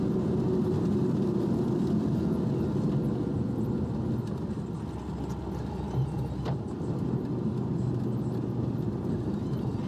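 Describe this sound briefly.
Heavy truck's diesel engine droning steadily, heard from inside the cab while driving.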